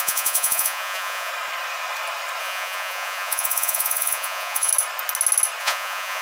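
Hammer striking a punch into a hot titanium bar on a steel anvil: short runs of quick, ringing metallic taps, about a dozen a second, in several bursts, with the loudest few a little past the middle.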